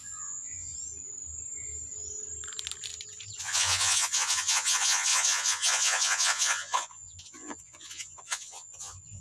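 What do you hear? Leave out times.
Outdoor ambience of birds chirping, with chicken clucking, over a steady high-pitched whine.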